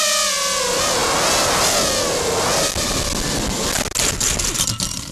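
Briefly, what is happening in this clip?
Quadcopter's four brushless motors and bullnose props whining, heard from the onboard camera with wind rush, the pitch gliding up and down with throttle.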